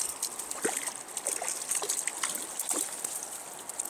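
Stream water trickling and running steadily, with scattered small ticks and clicks.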